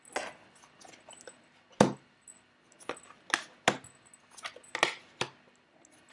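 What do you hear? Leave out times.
Astro tarot cards being drawn from a deck and laid down on a table: about a dozen light, sharp taps and clicks at irregular intervals.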